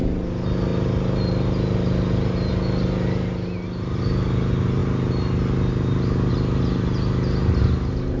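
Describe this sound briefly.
A steady low mechanical hum made of several held tones, like a distant motor running.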